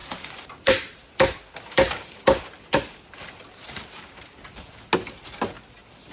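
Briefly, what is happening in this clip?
Machete chopping bamboo.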